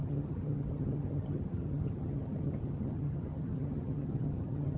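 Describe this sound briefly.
Steady low rumbling noise with frequent irregular surges, and a few faint, brief high tones now and then: a designed ambient rumble under a guided meditation.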